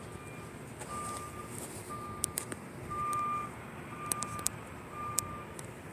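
A vehicle's reversing alarm beeping about once a second, one steady pitch per beep, over a low steady background noise, with a few sharp clicks in between.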